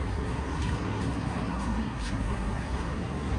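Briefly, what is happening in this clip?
Steady city street traffic: cars and buses passing, a continuous low rumble of engines and tyres.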